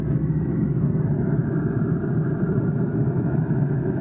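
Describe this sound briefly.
Steady low mechanical hum of a pellet smoker's fan running.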